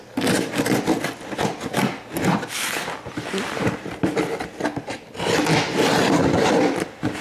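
A knife cutting through packing tape and cardboard on a shipping box, in a series of short scraping strokes, with a longer, louder stretch of scraping about five seconds in.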